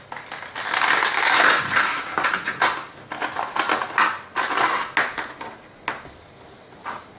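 Thin clear plastic blister pack being handled and pulled open: a dense crackling for about two seconds. After it comes a run of separate sharp clicks and taps, about one a second and growing fainter.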